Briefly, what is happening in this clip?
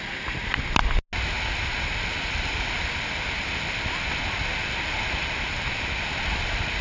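Steady rush of a rocky jungle stream and waterfall.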